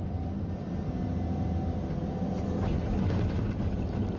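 Caterpillar 320D2 hydraulic excavator heard from inside its cab, its diesel engine running at working speed with a steady drone and a faint steady whine while the bucket levels the fill. A louder rush of noise swells briefly about three seconds in.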